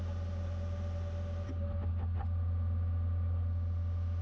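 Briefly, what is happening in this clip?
Excavator's diesel engine running steadily, a strong low drone with a steady higher tone above it, picked up through a camera mounted on the bucket.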